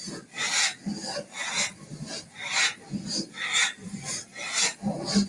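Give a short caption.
Strong, rhythmic breathing during a fast kundalini yoga spinal flex.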